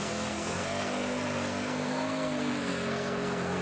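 Holden VH Commodore's V8 held at high revs through a burnout, the engine note wavering slightly up and down over the hiss of the spinning rear tyres.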